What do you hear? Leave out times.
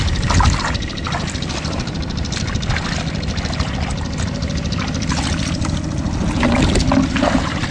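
Wind rumbling on the microphone, with hands and boots sloshing and splashing in shallow muddy paddy water.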